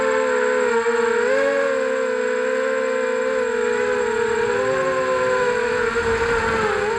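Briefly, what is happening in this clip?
FPV quadcopter's brushless motors and propellers whining in flight, heard from its onboard camera.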